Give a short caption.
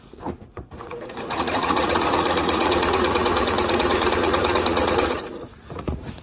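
Domestic electric sewing machine stitching binding onto a quilt.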